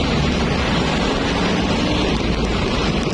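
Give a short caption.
Wind buffeting the microphone of a camera on a moving bicycle, with road traffic passing close by.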